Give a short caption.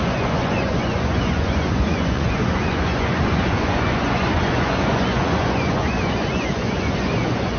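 Rough sea surf.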